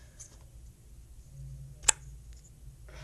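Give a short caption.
Plastic LEGO bricks being handled and snapped together.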